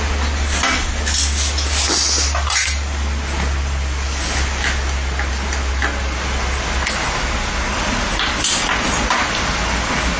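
Scattered metallic clicks and knocks of a hand tool and parts being handled on a continuous band sealer's roller and belt assembly, in two clusters, the loudest knock near the end, over a steady low hum.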